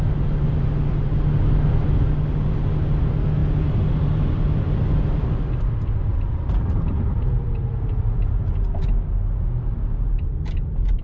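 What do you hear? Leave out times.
Turbocharged 2.0-litre inline-four petrol engine (Renault F4R) of a Renault Grand Espace running on the road with a steady hum and rushing road and wind noise.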